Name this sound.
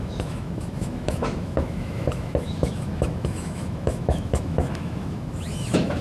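pen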